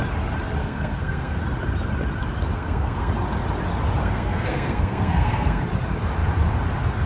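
Street traffic: a steady low rumble of passing cars.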